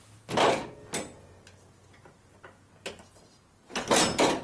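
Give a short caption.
Knocks and clunks of a motorcycle cylinder being handled and fitted onto a honing machine's mandrel.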